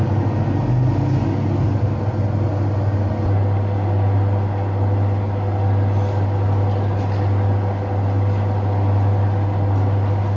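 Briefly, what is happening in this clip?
Electric bakery dough mixer running steadily with a low motor hum as its arm kneads sangak dough in the bowl.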